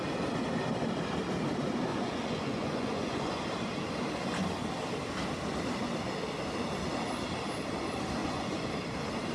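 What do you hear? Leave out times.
Electric freight train passing through a station at speed.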